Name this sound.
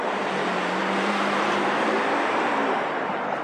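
traffic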